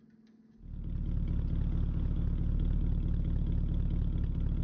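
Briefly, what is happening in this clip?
Hudson car's engine idling, heard at the tailpipe.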